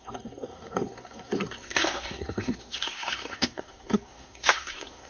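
Irregular wet splashes and slaps in shallow muddy water around a fishing net holding fish, with a sharper splash about four and a half seconds in.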